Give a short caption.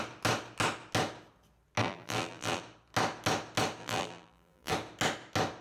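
Quick hammer taps on wood, seating a wooden tenon down into its mortise.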